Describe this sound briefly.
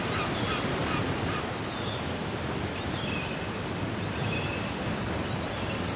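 Ocean surf breaking on a sandy beach.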